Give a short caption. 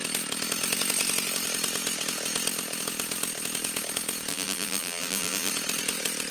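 Stihl 036 (MS 360) chainsaw's 61 cc single-cylinder two-stroke engine running just after a cold start.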